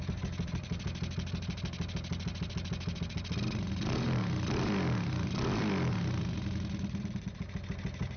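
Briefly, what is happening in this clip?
Motorcycle engine idling with an even, pulsing exhaust beat.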